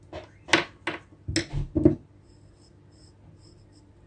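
Pencil sketching on paper: about five quick scratchy strokes in the first two seconds, then only faint, light scratching.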